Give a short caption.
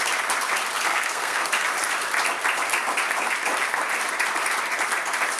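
A room full of people applauding, many hands clapping densely together.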